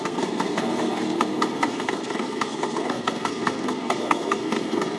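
An IWL scooter's single-cylinder two-stroke engine idling, with an uneven popping beat of about five pops a second.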